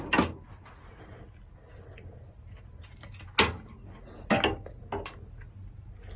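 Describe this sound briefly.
Wooden clothes hangers with metal hooks clacking and clinking against metal wall hooks as they are handled: a few separate clacks.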